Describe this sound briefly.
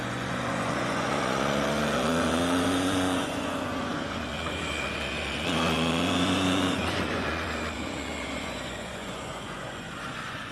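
Motorcycle engine under a rider on a race track, revving up in pitch in repeated surges and dropping off as the throttle closes, with wind rushing over the helmet-mounted camera.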